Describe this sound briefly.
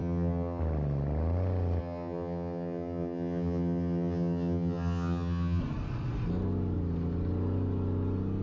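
Heavy diesel farm machinery running during corn silage chopping. A steady engine drone.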